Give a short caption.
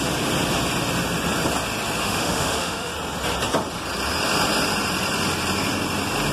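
City bus's diesel engine and road noise heard from inside the cabin, a steady drone.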